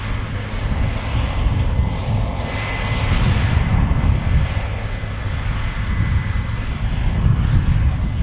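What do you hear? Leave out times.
Case IH 8120 Axial-Flow combine harvester running while threshing rye: a steady engine and machinery hum with a thin high whine.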